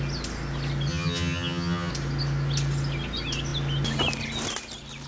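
Small songbirds chirping and singing in quick, varied short calls, over a low steady hum that breaks off briefly every second or so. A short rustling burst comes about four seconds in.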